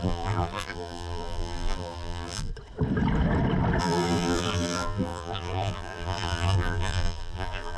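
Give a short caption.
A scuba diver breathing underwater through an Atomic regulator: each exhale is a burst of rushing, gurgling bubbles, several times over, with a hiss on the inhales in between.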